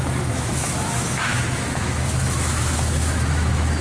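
Steady low hum of a large store's background noise, with a short hiss about one and a half seconds in and a few faint clicks.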